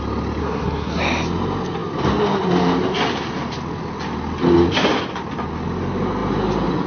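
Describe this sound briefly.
JCB backhoe loader's diesel engine running and revving up and down as it works the hydraulics to dig and lift, with several clanks and rattles of the steel bucket and of soil and stones hitting the dump truck's bed.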